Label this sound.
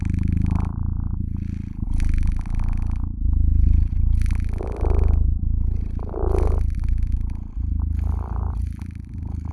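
cat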